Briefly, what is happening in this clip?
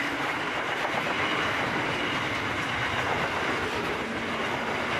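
Wagons of a long mixed freight train rolling past: a steady rumble and clatter of steel wheels on rail, with faint steady high tones over it.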